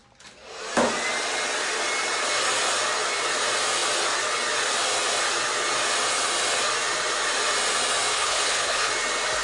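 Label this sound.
hair dryer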